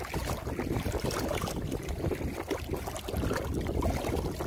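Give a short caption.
Small waves lapping and sloshing irregularly against shore rocks and ice-coated reeds at the water's edge.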